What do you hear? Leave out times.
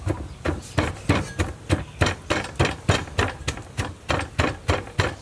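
Wooden pestle pounding galangal and garlic in a clay mortar.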